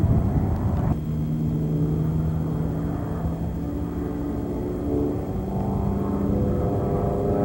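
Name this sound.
airplane engine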